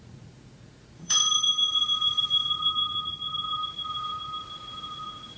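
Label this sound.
bell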